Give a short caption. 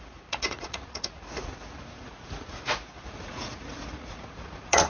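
Scattered metal clinks and knocks as a Harley-Davidson Panhead clutch hub, its new lining loaded with brass rivets, is handled and set onto a bench riveting tool.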